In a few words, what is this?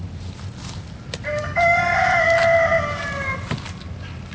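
rooster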